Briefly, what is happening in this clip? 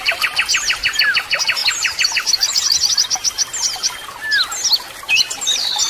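Several songbirds singing at once: a dense mix of quick chirps, whistled slurs and rapid trills.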